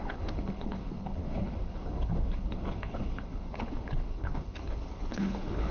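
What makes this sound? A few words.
horse chewing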